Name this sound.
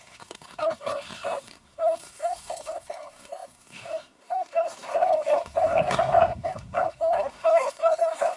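hound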